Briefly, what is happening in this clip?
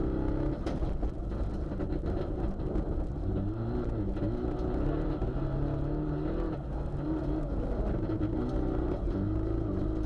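Rally car engine heard from inside the cockpit, revving hard and rising and falling in pitch as the car accelerates, lifts and changes gear on a dirt stage. Loose stones and grit tick and knock against the bodywork now and then.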